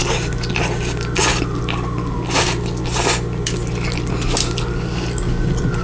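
Close-up chewing of soft, sauce-covered fries: wet mouth sounds with a handful of short sharp clicks, over a steady low hum.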